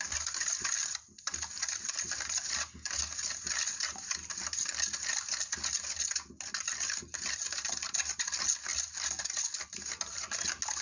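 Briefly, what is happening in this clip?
Steel spoon stirring and scraping against a stainless steel bowl as thick curd (mattha) is beaten into sugar water: a steady, rapid clinking scrape broken by a few brief pauses.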